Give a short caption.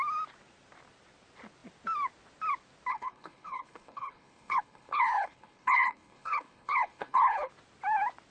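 A dog whining.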